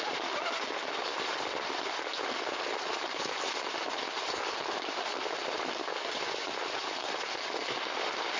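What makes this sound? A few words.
rain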